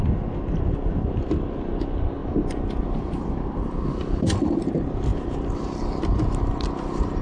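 Wind buffeting the microphone as a steady low rumble, with small clicks and taps from handling a caught crappie and unhooking it, and one sharp knock about four and a half seconds in.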